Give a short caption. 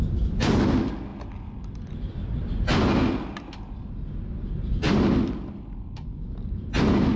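Indoor range gunfire from a VR80 12-gauge semi-automatic shotgun.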